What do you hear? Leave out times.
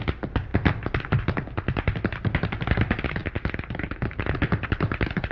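Fast tap dancing by two dancers.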